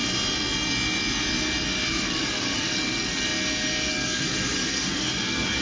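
A steady mechanical drone, a low rumble with several thin, steady high whining tones over it, even in level throughout.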